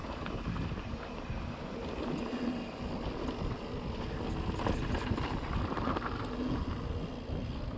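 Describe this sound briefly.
Pivot Trail 429 mountain bike riding a rocky dirt singletrack: wind buffeting the handlebar camera's microphone over the rumble of tyres on dirt and rock, with a few sharp knocks as the bike hits rocks.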